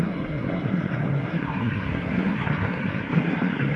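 Mitsubishi Canter light truck's diesel engine running steadily, a low, even engine sound with no revving.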